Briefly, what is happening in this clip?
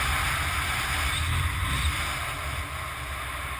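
Wind rush and road noise on a moving motorcycle, with the engine running underneath.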